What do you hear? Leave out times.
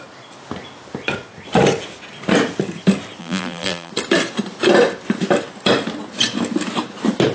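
Wooden 2x4 knocking against vise-grip pliers clamped on a lawn-tractor tire rim as it is pumped by foot to break the tire's bead, with metallic clanks of the pliers.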